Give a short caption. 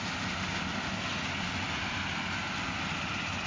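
Claas Lexion 760 TT combine harvester working under load, picking and threshing maize through its 9-row Geringhoff corn header: a steady, dense engine and machinery drone with a steady whine over it.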